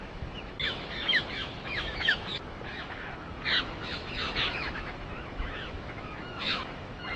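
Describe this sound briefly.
Birds chirping and calling, many short high calls following one another and overlapping.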